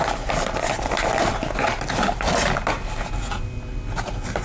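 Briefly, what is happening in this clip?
A cardboard box being opened and a clear plastic packaging tray slid out of it and handled.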